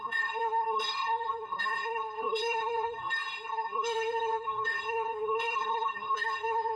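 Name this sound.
church bell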